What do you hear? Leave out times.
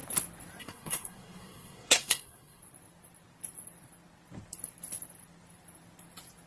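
Feather wand cat toy swung and batted by kittens: scattered light clicks and rustles.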